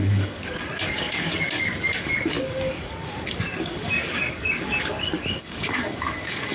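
Birds calling faintly in the background with short chirps, and a few light clicks of fingers and food against steel plates.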